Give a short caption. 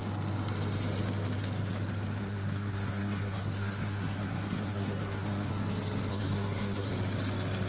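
Ground beef and red onion sizzling and crackling in a frying pan while a wooden spatula stirs them, over a steady low hum.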